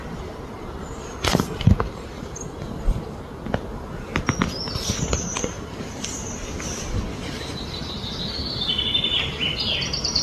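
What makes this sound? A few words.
bird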